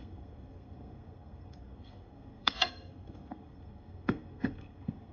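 Rice cooker being handled and closed for cooking: two sharp, briefly ringing clinks about two and a half seconds in, then two duller knocks a moment later and a fainter one after them.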